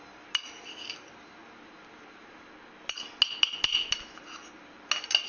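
Metal spoon clinking and scraping against the side of an aluminium pot as diced carrots and peas are stirred, in scattered strokes with a louder knock just before four seconds in that rings and fades over about a second.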